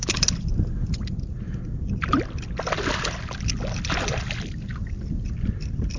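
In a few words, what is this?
fish splashing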